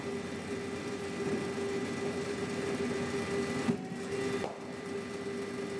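Steady machine hum with a constant tone. About three and a half seconds in come two sharp knocks under a second apart, the first the louder, as a cricket ball is delivered and played off the bat.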